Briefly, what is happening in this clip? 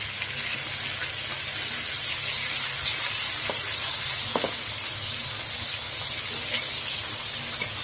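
Fish steaks sizzling steadily as they shallow-fry in hot oil in a wok, with a few light taps and scrapes of a spatula as the pieces are turned.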